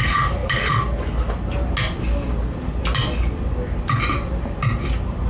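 Close-miked eating sounds: about eight short, sharp clicks and taps at uneven intervals as a smoked sausage is cut with a fork and spoon over a plate and chewed.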